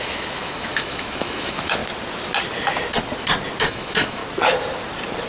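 A series of short, sharp metallic clicks, about eight in all, coming closer together in the middle, as a socket on a speed brace is fitted and turned on a bolt on a motorcycle engine.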